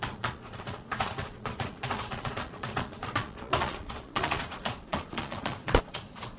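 Close handling noise: irregular soft clicks, taps and rustles of a rubber object and the camera being handled right at the microphone, with one sharper knock about two-thirds of the way through.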